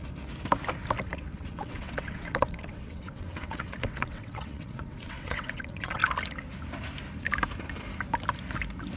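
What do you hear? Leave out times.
Hands crumbling wet charcoal-sand-cement chunks into a tub of water: sloshing and splashing, with irregular sharp crunchy crackles as pieces break apart and grit pours through the fingers. A steady low background noise runs underneath.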